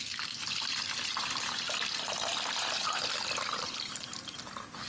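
Brown gravy poured from a pot through a mesh sieve, a steady trickle of liquid running through the mesh into a metal container below and easing off near the end as the thicker solids slide out.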